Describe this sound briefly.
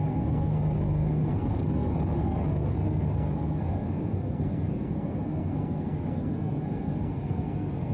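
Steady low rumble inside the cabin of a Boeing 777-300ER, the noise of its GE90 engines and airflow heard from the front row, slowly easing off in loudness.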